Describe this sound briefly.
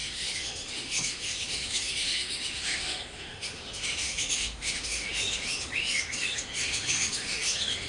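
Aviary birds chirping and chattering: a dense, continuous high-pitched twittering made of many short calls, with occasional louder squawks.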